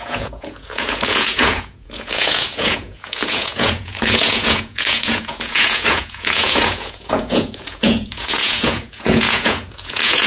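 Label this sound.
slime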